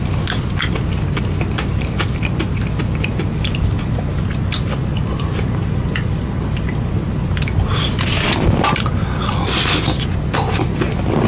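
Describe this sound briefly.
A person chewing grilled beef intestines: many short, wet mouth clicks and smacks.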